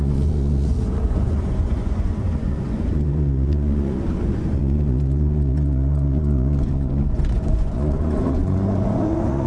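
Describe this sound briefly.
BMW M2 engine and road noise heard from inside the cabin while driving.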